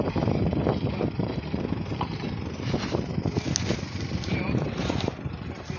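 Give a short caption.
Toyota Land Cruiser Prado 4x4's engine running at low revs as it crawls down a rocky ledge, with people's voices in the background.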